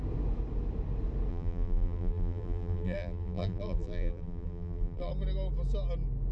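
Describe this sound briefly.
Porsche 986 Boxster S flat-six, fitted with an induction kit and an aftermarket exhaust, revving up hard under acceleration.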